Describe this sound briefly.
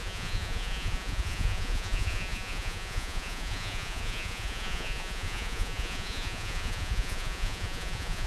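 Steady outdoor ambience: a low rumbling noise with scattered faint high chirps.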